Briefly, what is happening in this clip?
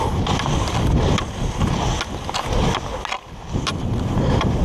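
Cross-country skis sliding and scraping over packed snow in a steady uneven hiss, with frequent sharp clicks from ski pole plants.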